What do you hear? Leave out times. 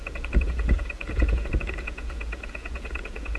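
Wind buffeting and riding jolts on a bike-mounted camera's microphone while cycling over a sandy track: a steady low rumble broken by frequent irregular thumps, with a faint steady whine above it.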